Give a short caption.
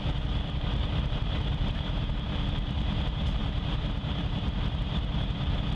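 A heavy engine idling steadily.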